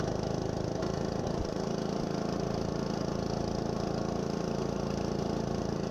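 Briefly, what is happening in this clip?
Monster Moto 105 mini bike's small single-cylinder four-stroke engine running on the move.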